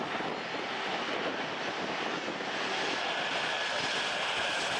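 Jet engines of a British Airways Embraer E-Jet airliner on approach, a steady whine that grows a little louder from about three seconds in. Under it is a constant hiss of heavy rain and wind striking an umbrella held over the microphone.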